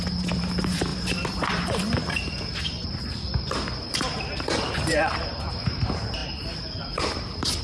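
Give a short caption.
Tennis balls being struck by rackets and bouncing on a hard court during rallies, as sharp irregular pops, with players' footsteps between them. A steady high-pitched whine runs underneath.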